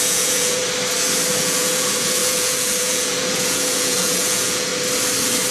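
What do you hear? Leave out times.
Steady hiss of running workshop machinery with a constant mid-pitched tone running through it.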